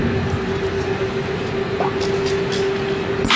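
Hushed speed skating oval with a steady hum while the skaters hold still at the line, then the starting gun fires sharply about three seconds in, followed at once by a loud, sustained rush of crowd noise as the race begins.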